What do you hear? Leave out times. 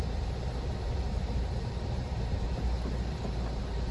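Car driving on a rough, snow-rutted road: a steady low rumble of engine and tyres, with a few knocks as the car jolts over the ruts.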